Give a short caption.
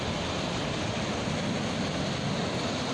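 Sea surf breaking and washing over rocks, a steady rushing roar with wind buffeting the microphone.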